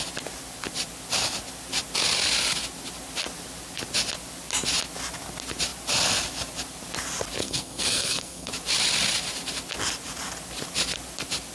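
A fine-tipped pen writing Chinese characters on paper: faint scratchy strokes as the tip drags across the sheet, with sharp little ticks where it touches down and lifts off for short strokes and dots.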